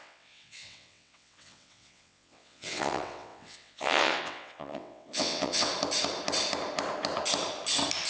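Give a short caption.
Small hammer tapping in repeated short bouts of quick strokes, with pauses between. It is setting the nails and the lead came tight around the glass of a leaded-glass panel pinned to a wooden workbench.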